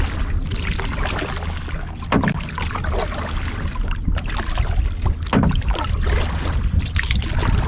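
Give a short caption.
Canoe paddle strokes in calm lake water.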